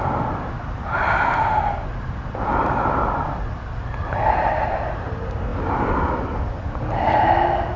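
A woman breathing out audibly about every second and a half, five breaths in a row, with the effort of repeated standing leg kicks.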